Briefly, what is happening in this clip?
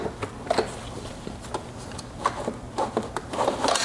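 Hard plastic knocks, scrapes and clicks as the Roborock S6 Pure robot vacuum's water tank and mop mount are slid under the robot and clipped onto its underside.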